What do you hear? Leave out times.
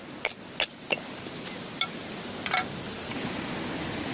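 Cookware and utensils clinking as they are handled.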